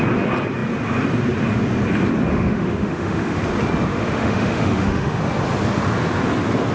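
Airbus A320 climbing away after takeoff, its jet engines a steady low rumble at a distance, mixed with wind noise on the microphone. A faint high tone fades out about two and a half seconds in.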